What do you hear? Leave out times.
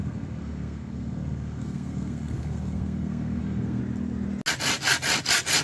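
Small hand saw cutting through a wooden branch.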